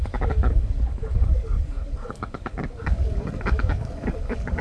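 Ducks quacking in several quick runs of short calls, over a low rumble.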